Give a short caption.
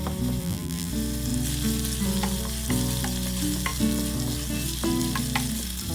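Ground veal and onion sizzling in oil in a nonstick pot while a wooden spatula stirs through it.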